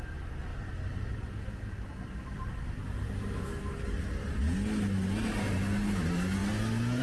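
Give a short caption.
Steady low traffic rumble.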